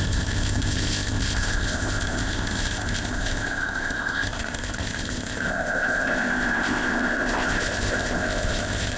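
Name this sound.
wind noise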